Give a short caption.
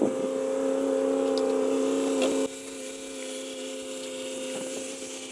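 A click.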